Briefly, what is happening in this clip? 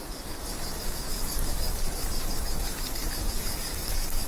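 Small songbirds singing.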